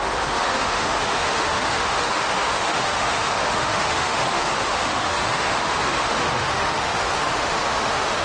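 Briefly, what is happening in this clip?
Hurricane Katrina's eyewall winds blowing with wind-driven rain: a loud, unbroken rush of noise that stays steady throughout.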